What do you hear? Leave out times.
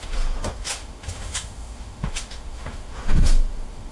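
Several short knocks and taps.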